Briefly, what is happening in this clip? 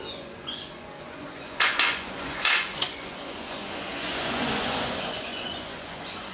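A steel square and a long steel rule clinking and tapping as they are handled and set down on pine boards during marking out.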